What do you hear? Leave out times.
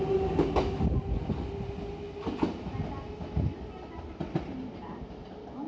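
A Nankai 6000-series electric train pulling out of a station and accelerating past close by.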